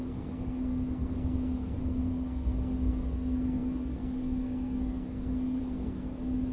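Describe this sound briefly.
Inside a Siemens S200 light-rail car in motion: a steady hum over running noise.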